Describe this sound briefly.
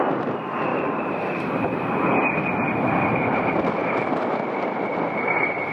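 Fixed-wing aircraft's engines running nearby: a loud steady rush of engine noise with a high whine that slowly drops in pitch as the plane moves past.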